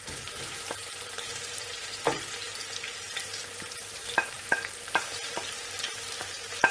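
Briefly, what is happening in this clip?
Sliced onions sizzling in hot ghee and oil in a pressure cooker, a steady frying hiss broken by a dozen or so sharp taps and clicks as the onions are pushed in and moved about.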